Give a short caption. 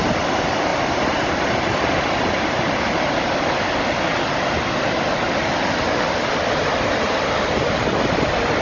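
Large waterfall and its river rapids: a steady, unbroken rush of falling and churning water.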